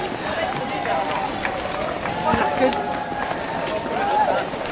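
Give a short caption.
Many runners' footsteps going past on paving, mixed with people's voices and calls.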